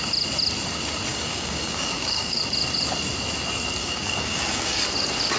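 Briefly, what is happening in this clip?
Night insects calling.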